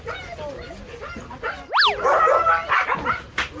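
Siberian huskies whimpering and yelping, with one sharp high yelp about halfway through that drops steeply in pitch, followed by a second or so of wavering whining.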